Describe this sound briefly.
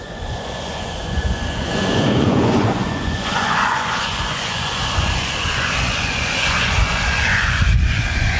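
Jet engines of fighter aircraft, Dassault Rafales among them, running at taxi power: a steady high turbine whine over a rumble.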